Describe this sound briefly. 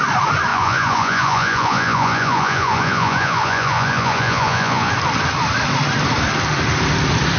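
Police car siren in a fast yelp.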